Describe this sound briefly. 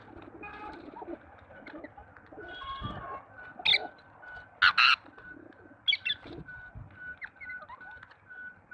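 A mixed flock of rose-ringed parakeets, rock pigeons and a house crow feeding on the ground. Pigeons coo and wings flap.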